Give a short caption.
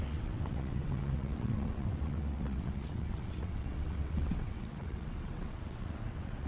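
City street traffic: cars running past with a steady low rumble.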